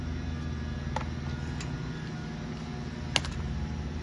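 A small metal object clinks once, sharply, a little past three seconds in, with a fainter tick about a second in, over a steady low hum.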